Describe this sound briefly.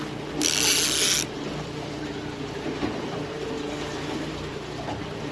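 A trolling boat's engine runs steadily at low speed, a constant low hum, under wind and water noise.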